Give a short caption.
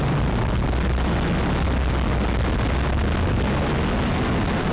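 Two-stroke gasoline 3W engine of a giant-scale RC aerobatic plane running in flight, heard close from the airframe, loud and mixed with rushing wind noise.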